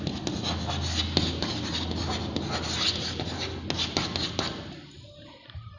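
Chalk writing on a chalkboard: a run of quick scratches and taps as words are written, dying away about five seconds in.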